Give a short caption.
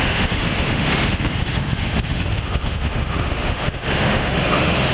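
Sodi RT8 kart's engine running under load at racing speed, heard from a camera mounted on the kart. Its wavering note sits under a loud, steady low rumble, with frequent brief knocks from bumps and buffeting.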